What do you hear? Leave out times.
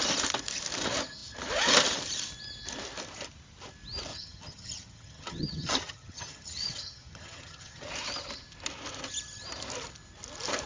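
Traxxas TRX-4 Sport RC rock crawler creeping over rocks. Its electric drive gives a high, steady whine in short spurts as the throttle is worked, among repeated clicks, scrapes and crunches of tyres and chassis on rock and dry leaves.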